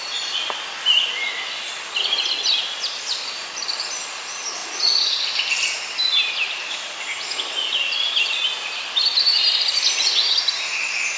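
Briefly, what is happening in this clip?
Small songbirds singing faintly.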